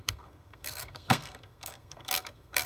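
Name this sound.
ratchet wrench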